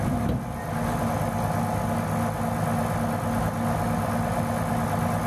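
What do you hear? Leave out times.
Farm tractor's diesel engine running steadily with a New Holland 688 round baler hitched, while the baler's tailgate is raised and lowered on the tractor's hydraulics.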